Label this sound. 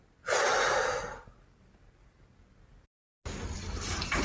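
breath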